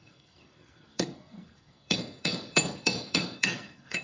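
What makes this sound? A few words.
hammer on anvil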